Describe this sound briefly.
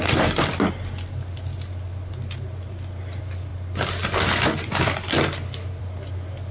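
Crinkly packaging being handled and pulled apart.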